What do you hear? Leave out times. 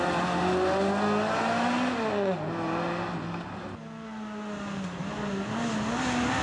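Toyota Celica's four-cylinder engine driven hard round a course, its pitch climbing and falling again and again as the car accelerates, shifts and slows for corners.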